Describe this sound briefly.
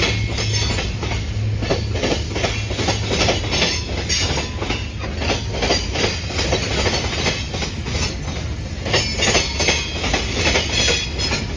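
Freight cars of a Union Pacific mixed freight (covered hoppers, a coil car, boxcars) rolling past: a steady loud rumble of steel wheels on rail with constant irregular clicking and clanking.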